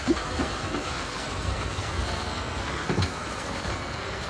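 Steady rain falling, an even hiss, with a couple of faint short sounds about a third of a second and three seconds in.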